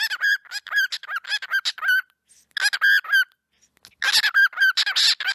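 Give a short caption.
Cinnamon cockatiel chattering right at the microphone in rapid strings of short, shrill chirps. There are four bouts with brief pauses between them.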